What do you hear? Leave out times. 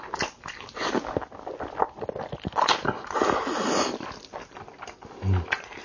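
Close-miked eating: a person slurping spicy carbonara instant noodles in several long slurps, about five in all, with wet chewing and mouth clicks between them.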